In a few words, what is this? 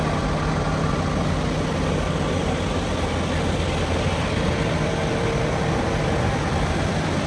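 tractor engine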